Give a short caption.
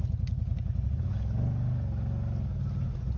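CFMOTO ZFORCE 950 side-by-side's V-twin engine running under load, its pitch rising and falling with the throttle, with a few scattered knocks from the machine over rough ground.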